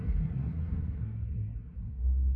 Huashan 1914 Creative Park - Soundwalk
Holiday crowds, Sound Test, Sony PCM D50 + Soundman OKM II
Taipei City, Taiwan